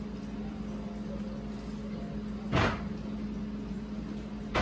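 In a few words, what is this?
knock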